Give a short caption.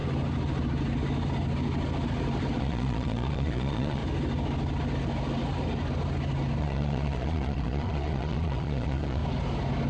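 Robinson R44 helicopter in cruise flight, heard from inside the cabin: the steady, loud drone of its six-cylinder Lycoming piston engine and rotors, an even low hum with airflow noise over it.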